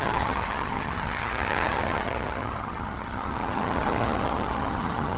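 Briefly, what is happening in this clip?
Road traffic: several cars passing one after another, each swelling and fading away.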